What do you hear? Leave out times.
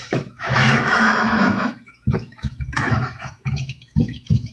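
Handling noises: scattered light taps and knocks.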